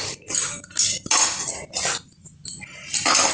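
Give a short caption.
Dough being kneaded by hand in a stainless steel plate: a series of short rubbing, scraping strokes against the metal, with the plate shifting under the hands.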